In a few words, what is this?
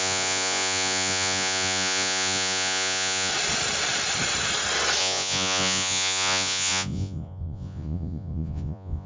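compressed air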